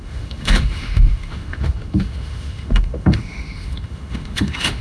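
Water lapping against a bass boat's hull under a low rumble, with several short, sharp knocks against the boat.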